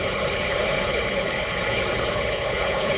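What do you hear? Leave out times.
Steady hiss of CB radio static between transmissions.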